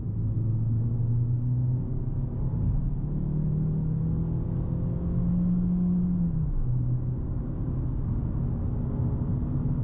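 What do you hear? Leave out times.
Fiat 500's engine and tyre noise heard inside the cabin while driving at speed.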